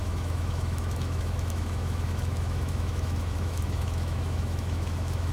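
Steady low hum of an idling truck engine, with a stew simmering and bubbling in an electric skillet.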